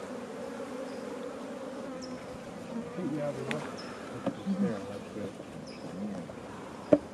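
Honeybees buzzing in a steady, wavering hum around an open hive as a frame of honey and bees is lifted out. A sharp click about six and a half seconds in stands out above the hum.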